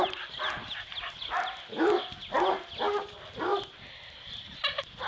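Dog barking repeatedly during play, about two short barks a second, then one sharper, louder bark about four and a half seconds in.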